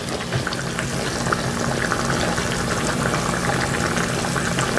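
Kasujiru (sake-lees and miso soup with salmon) simmering in an earthenware donabe pot: the thick broth bubbles with a steady stream of small pops.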